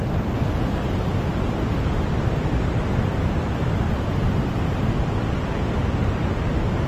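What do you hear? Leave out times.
Steady rush of river water spilling over a rocky cascade.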